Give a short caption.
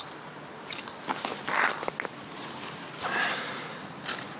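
A pressure washer pump piston pushed by hand.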